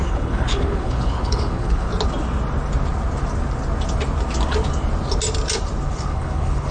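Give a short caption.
Coolant running out of an open radiator drain as a steady noise, with a few light clicks and knocks of handling along the way.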